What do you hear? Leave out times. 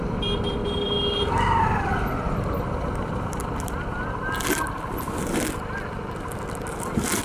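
Motorcycle engine pulling away and running up through its gears, its pitch rising and settling, with wind rushing over the camera mic.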